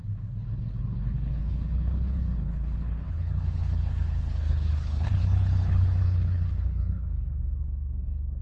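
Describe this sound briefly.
Yamaha Ténéré 700's parallel-twin engine, fitted with an Akrapovic exhaust, running under way.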